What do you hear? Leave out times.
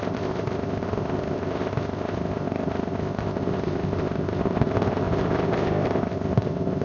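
Ariane 5 rocket lifting off, its Vulcain main engine and two solid-fuel boosters making a loud, continuous roar.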